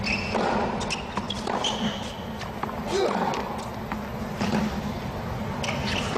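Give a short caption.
A tennis rally on a hard court.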